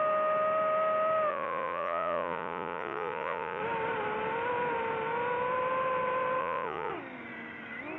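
DJI FPV drone's motors and propellers whining with the throttle, a steady high pitch that wavers with a few sharp ticks, then drops low about six and a half seconds in as the throttle eases off and climbs again near the end.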